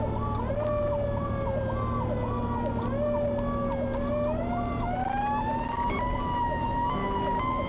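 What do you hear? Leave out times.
Fire apparatus siren wailing, heard from inside the cab over the truck's engine drone.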